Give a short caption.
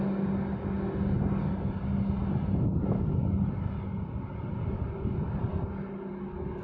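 A large container ship passing close, its engines and funnel giving a steady low hum over a constant rushing noise.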